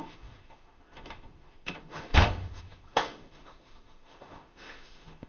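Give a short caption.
Scattered knocks and thuds.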